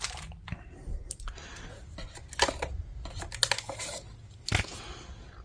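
Hands handling plastic packaging: faint crinkling at first, then a few separate sharp clicks and taps, the clearest about two and a half, three and a half and four and a half seconds in.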